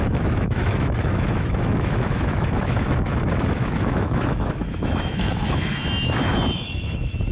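Steady road and wind noise of a moving vehicle, with a high squeal of several tones setting in about five seconds in.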